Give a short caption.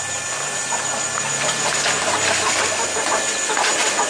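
Background ambience: faint bird calls over a steady high-pitched whine.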